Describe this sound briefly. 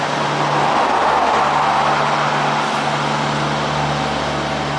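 Freight train boxcars rolling past: a steady noise with a low hum.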